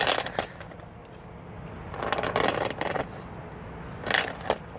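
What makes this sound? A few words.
wrench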